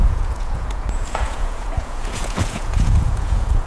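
A few light steps and knocks on the forest floor over a low, steady rumble, as a disc golfer follows through after an approach throw.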